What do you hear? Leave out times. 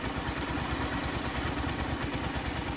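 Yamaha TDM900's 897 cc parallel-twin engine idling just after starting, with the exhaust note heard.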